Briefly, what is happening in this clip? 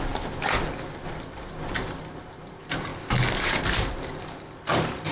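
Cardboard trading-card hobby box being pried and torn open by hand.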